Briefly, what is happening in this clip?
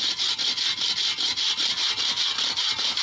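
Large coarse-toothed hand saw with a blade of about 550 mm cutting through a thick wooden board in rapid, even back-and-forth strokes.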